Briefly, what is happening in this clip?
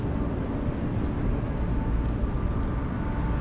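Outdoor street ambience: a steady low rumble, with a faint thin whine that comes and goes.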